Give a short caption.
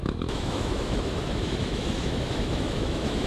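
KTM Duke motorcycle with an Akrapovic exhaust under way.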